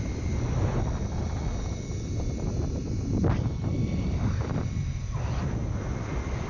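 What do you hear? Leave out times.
Zip-line trolley running fast down the steel cable. A steady rushing roar of wind and pulley noise, with a faint steady high whine, swells briefly now and then.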